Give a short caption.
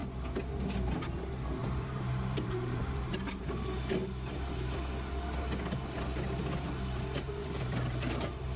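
Kubota SVL75-2 compact track loader's diesel engine running steadily as it works, with its pitch rising and falling a little and scattered sharp clicks and knocks.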